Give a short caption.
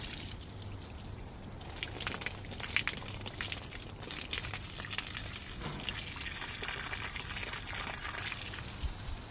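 Water spraying onto garden soil around the base of a small tree.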